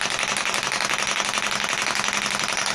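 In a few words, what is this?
Stirling engine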